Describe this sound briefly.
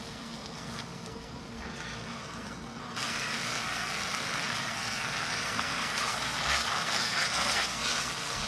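Teriyaki chicken sizzling in a frying pan, turned in the sauce with tongs.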